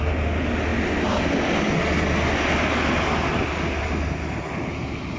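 Class 43 HST power car's diesel engine working hard as it pulls the train away and passes close by, with a strong low hum; it is loudest about one and a half to two and a half seconds in and eases off near the end as the coaches roll past.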